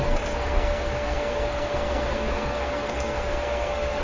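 Computer mouse clicking: two faint clicks, about half a second in and again about three seconds in, over a steady faint electrical hum.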